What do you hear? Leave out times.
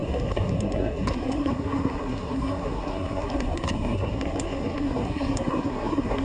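Mountain bike rolling fast downhill on a dirt trail, heard from a handlebar-mounted camera: a steady rumble of tyres and wind on the microphone, with the bike rattling and a few sharp knocks from bumps.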